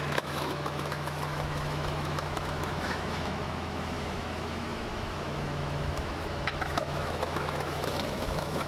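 Skateboard rolling on a concrete sidewalk, its wheels making a continuous rough rumble, with a few sharp clacks in the second half.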